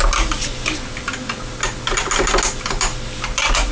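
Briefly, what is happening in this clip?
Computer keyboard typing: faint keystrokes in several short bursts, with brief pauses between them.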